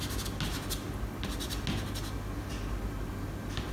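Soft pastel stick rubbing and scratching on paper, with a few sharp ticks.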